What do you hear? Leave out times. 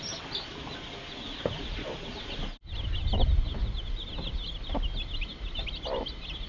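Domestic hen clucking among her brood of chicks, which peep constantly in a high, twittering chorus.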